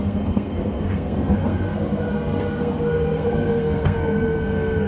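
ČD class 640 RegioPanter electric multiple unit running, heard from the driver's cab: a steady low rumble with a faint electric whine that drops slightly in pitch, and a few faint clicks about a second and a half apart.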